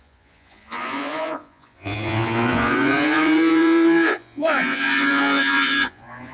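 Hereford-type cattle bawling for their morning feed: a short moo about half a second in, then two long loud moos, and another starting near the end.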